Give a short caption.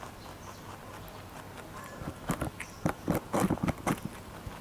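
Rabbits crunching raw cauliflower, close-miked, in three bursts of rapid crisp bites and chews.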